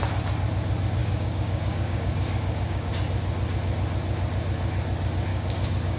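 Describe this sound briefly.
Steady low mechanical hum with a rapid pulsing rumble underneath, and a few faint light clicks.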